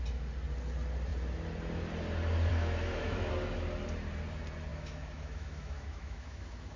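Small pieces of chicken sizzling as they fry in hot oil in a pan while more pieces are dropped in, the sizzle swelling about two and a half seconds in, over a steady low rumble.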